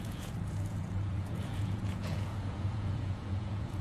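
Mitsubishi Electric passenger elevator travelling upward with the doors shut: a steady low hum of the ride.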